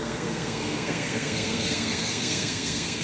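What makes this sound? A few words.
freight train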